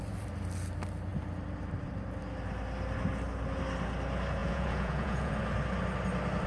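John Deere combine harvester's engine running as the machine drives off across the field, a steady low hum that grows louder as it comes close and passes by.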